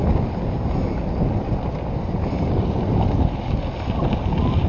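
Wind buffeting the microphone of a bicycle being ridden at speed: a steady low rumble that rises and falls.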